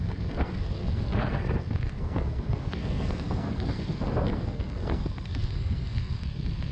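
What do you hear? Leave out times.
Wind buffeting the microphone of a motorbike riding in the rain: a loud, steady low rumble with scattered sharp crackles over it.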